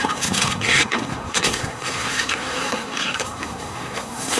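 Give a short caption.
Socket wrench working the belt tensioner while the multi-rib auxiliary belt is pulled off the pulleys: scattered clicks, knocks and rubbing.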